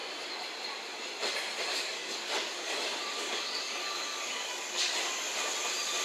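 JNR 115 series electric multiple unit rolling past: a steady rumble of wheels on rail with sharp knocks at irregular intervals as the wheels cross rail joints, and thin squeals from the wheels coming and going.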